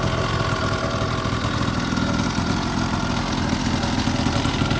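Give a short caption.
Small petrol engine of a stand-up scooter idling steadily, with a rapid, even beat.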